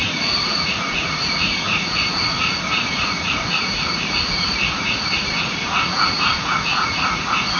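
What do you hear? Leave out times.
A chorus of frogs calling together: several overlapping runs of short, rapidly repeated notes, each at its own pitch, from high to mid.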